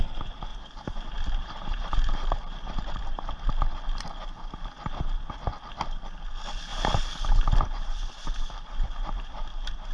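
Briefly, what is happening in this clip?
Rocky Mountain Thunderbolt mountain bike ridden fast over a dirt forest trail: tyres running over dirt and leaves, with constant small rattles and knocks from the bike and a low rumble over the bumps.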